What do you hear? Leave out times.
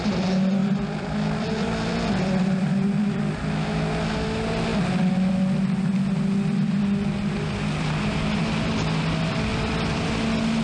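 Rally car engine running hard under load.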